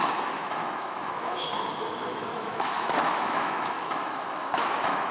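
One-wall paddleball rally: a small rubber ball smacking off paddles, gloved hands and the wall in quick, irregular hits, with shoes squeaking on the court between hits.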